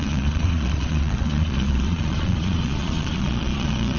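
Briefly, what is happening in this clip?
Motorcycle tricycle's small engine running steadily under way, heard from inside the sidecar, with a continuous low hum mixed with road and wind noise.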